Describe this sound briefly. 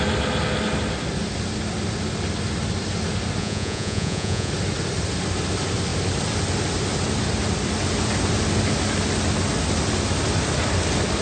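Claas Lexion 8900 combine harvester running steadily while harvesting: a constant low engine hum under a broad rushing machine noise.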